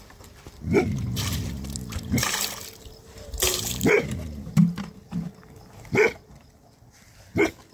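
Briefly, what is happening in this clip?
A dog barking.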